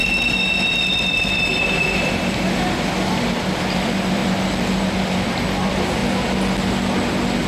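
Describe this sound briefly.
Singapore MRT train at the platform, running with a steady rumble.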